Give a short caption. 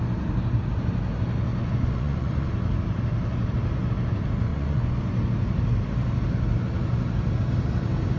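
Steady drone of a semi truck's diesel engine and tyre and road noise heard inside the cab while cruising on the highway, a constant low hum with no changes.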